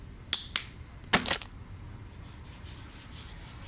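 Two sharp clicks about half a second in, then a short louder burst as a cosmetic lotion bottle is handled. After that comes faint rubbing of body illuminator lotion into the skin of an arm.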